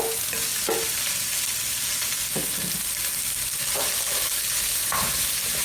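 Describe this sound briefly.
Diced onion and bell peppers sizzling in hot olive oil in a cast iron Dutch oven.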